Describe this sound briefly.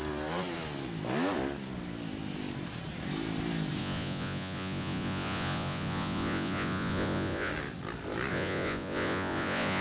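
Motocross bike engine revving hard.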